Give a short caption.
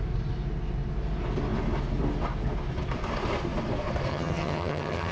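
Small crawler bulldozer's diesel engine running steadily, with its steel tracks clanking as it pushes soil.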